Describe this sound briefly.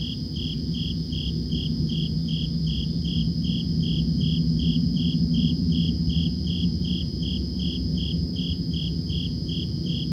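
Insects chirping, crickets by their sound.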